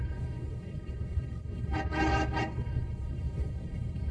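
Car horn honking: one blast cuts off just as it begins, and a second, under a second long, sounds about two seconds in, over the low steady rumble of the idling car, heard from inside the cabin.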